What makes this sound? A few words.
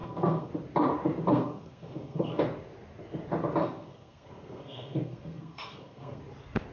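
flour dredging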